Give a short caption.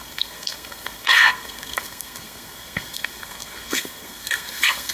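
A person chewing a mouthful of MRE cheese tortellini in tomato sauce: faint, scattered wet mouth clicks and smacks.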